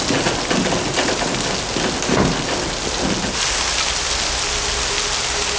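Steady rain falling, with one short knock about two seconds in. A soft held note comes in near the end.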